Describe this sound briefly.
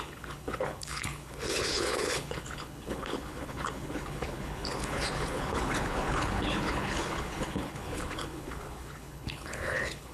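A person chewing and slurping bakso, noodles and meatballs in soup.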